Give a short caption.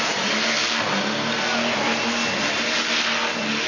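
Turbocharged kart engine held at high revs while the rear tyres spin in a smoky burnout, the engine note wavering and dipping briefly before climbing again, over a hissing tyre scrub that swells several times.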